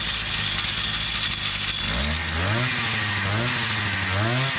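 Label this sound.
dirt bike engine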